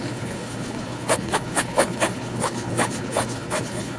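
Fountain pen nib, a Pilot Kakuno's, scratching on notebook paper in quick short hatching strokes, about four a second, starting about one and a half seconds in.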